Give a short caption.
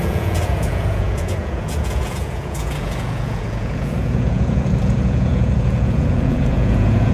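Scania DC9 9-litre diesel engine and ZF Ecomat 5-speed automatic gearbox of a Scania N94UB OmniCity bus, heard from inside the passenger saloon as the bus drives along.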